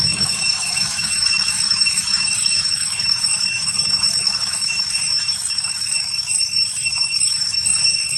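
Steady, high-pitched insect drone, like cicadas, holding one unchanging pitch throughout, over faint outdoor background noise.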